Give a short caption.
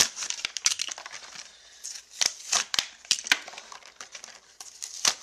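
Hot Wheels blister packs being ripped open by hand: the stiff plastic blisters crinkling and crackling and the cardboard backing cards tearing, with many sharp snaps and clicks.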